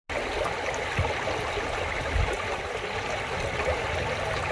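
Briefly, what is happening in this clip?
Shallow stream running over rocks in small rapids: a steady rush of water.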